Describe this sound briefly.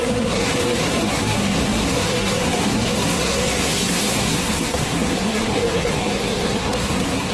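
Engine and road noise heard from inside a moving vehicle's cab, with a steady engine drone.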